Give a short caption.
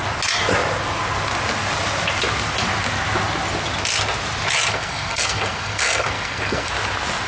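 Ratchet wrench clicking in short runs with pauses between, loosening the engine's motor mounting bolts on a portable bandsaw sawmill.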